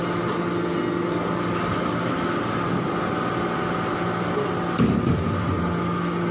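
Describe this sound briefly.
Hydraulic briquetting press running, with a steady hum from its pump and motor.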